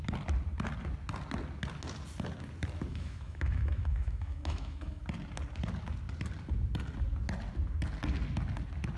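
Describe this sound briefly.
A soccer ball being juggled: a long run of quick, soft taps and thuds as it is kept up off the feet and knees, echoing in a large gym hall.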